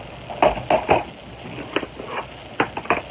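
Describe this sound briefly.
Plastic DVD cases clacking and knocking against each other as a stack of them is handled and shuffled: a string of short, sharp, irregular clicks.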